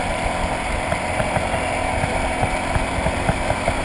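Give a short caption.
Motorcycle engine running at steady, fairly low revs while riding, its note drifting up and down a little. Under it is a rough, constant rumble and crackle from the tyres on the gravel road and from wind on the microphone.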